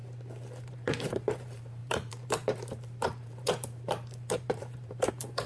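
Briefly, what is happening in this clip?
Green foam-bead slime being pressed and poked with the fingers.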